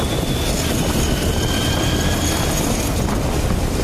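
Motorcycle riding in traffic: a steady rush of wind on the microphone over the bike's running engine and the road noise of the surrounding cars.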